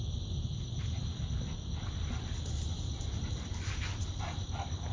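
A small Maltese–Shih Tzu cross's claws clicking on a tiled floor a few times as it moves about, mostly near the middle and toward the end, over a steady low hum.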